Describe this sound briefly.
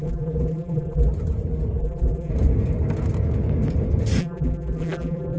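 Narrow-gauge electric train of the Yellow Train running along the track.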